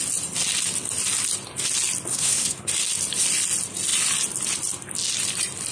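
A hand kneading a thick, coarse batter of raw ground tapioca and soaked chana dal with chopped onion and herbs in a steel bowl: irregular soft crushing strokes, about two a second, as the mixture is squeezed and turned.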